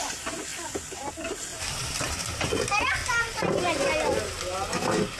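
Hens clucking in the background, a run of sweeping calls in the second half, while a ladle stirs in a clay pot. A sharp knock about three and a half seconds in.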